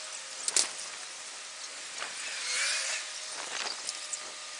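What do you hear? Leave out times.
Noise of a bicycle ride over city pavement: rattling, clicks and knocks from the bike and camera over street noise.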